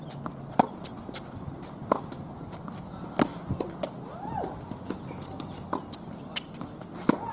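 Tennis rally on an outdoor hard court: a tennis ball struck by rackets and bouncing, a sharp pop every second or so with the louder strokes standing out, with fainter hits from neighbouring courts. A few short rising-and-falling squeals come in the middle and near the end.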